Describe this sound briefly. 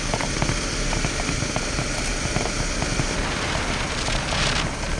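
Rushing wind and road noise on a motorcycle-mounted action camera, with scattered crackles and clicks.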